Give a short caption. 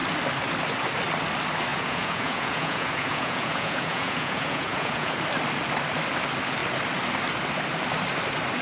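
Steady rushing of a river's flowing water, an even, unbroken hiss.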